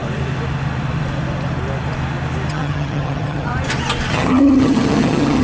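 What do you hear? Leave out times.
Lamborghini Gallardo's V10 engine idling with a steady low drone.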